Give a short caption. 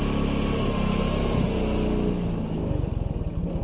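LML Star 200 scooter's single-cylinder engine running through an aftermarket Leo Vince Sito exhaust, a steady note with small swells of throttle.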